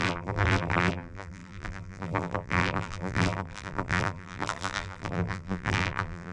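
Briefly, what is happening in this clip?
Metal ceiling panel struck again and again by a gloved hand.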